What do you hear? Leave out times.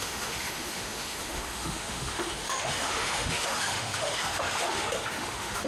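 Steady rushing background noise.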